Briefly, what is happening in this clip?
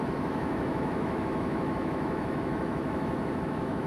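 Loud, steady roar of running diesel machinery in a large container ship's engine room, a dense unbroken noise with several steady hums mixed in and no change in level.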